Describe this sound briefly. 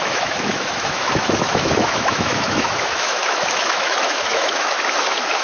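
Small creek running steadily over riffles, with a few short splashes from a hooked brook trout thrashing at the surface.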